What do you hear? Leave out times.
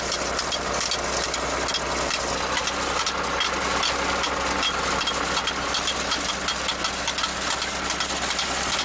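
A tractor engine runs steadily while a tractor-mounted JJ Broch bulb planter works.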